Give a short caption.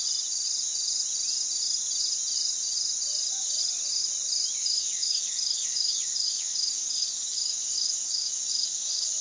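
A steady chorus of insects in a high, rapid, even pulse.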